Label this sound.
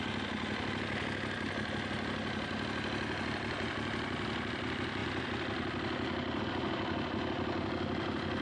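motorcycle engine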